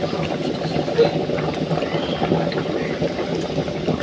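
A pot of jackfruit seeds boiling hard in water, with a steady bubbling.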